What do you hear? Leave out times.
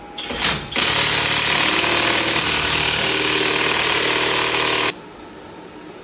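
Cordless impact wrench hammering on the crankshaft harmonic balancer bolt of an LS V8. A short burst comes first.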